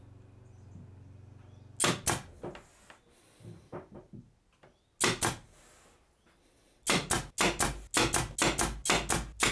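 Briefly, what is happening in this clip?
Air-powered pin nailer firing 0.6 mm pins into plywood, each shot a sharp snap.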